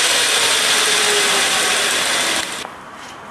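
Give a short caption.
Bench belt sander grinding a small hand-held metal part, in short strokes as the piece is pressed to the belt and lifted off again.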